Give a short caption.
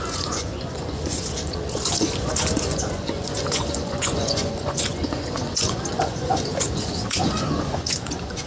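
A man chewing mouthfuls of rice and chicken curry, with scattered wet mouth clicks at irregular intervals.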